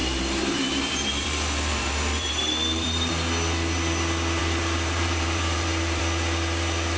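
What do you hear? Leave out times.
Daewoo Puma 2000SY CNC lathe running with a steady hum.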